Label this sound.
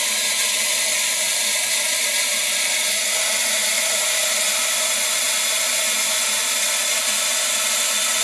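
toilet fill valve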